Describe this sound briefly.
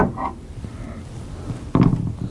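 Plastic refrigerator drip pan being pried free of its tabs and lifted out: scattered clicks, knocks and rubbing of the plastic.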